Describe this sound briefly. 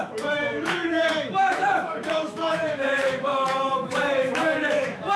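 A group of male football supporters singing a loud, shouted chant together in a packed pub, with frequent sharp smacks cutting through it.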